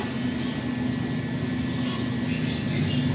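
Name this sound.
hum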